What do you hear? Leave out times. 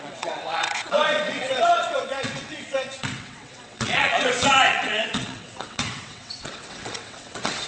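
A basketball dribbled on the gym floor, with voices in a large echoing hall.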